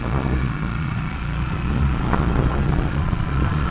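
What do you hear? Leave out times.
Small motorcycle engines running at steady road speed while riding, over a constant rush of wind and road noise.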